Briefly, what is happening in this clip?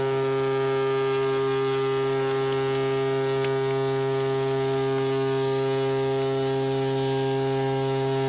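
Ship's horn sounding one long, loud, steady low blast.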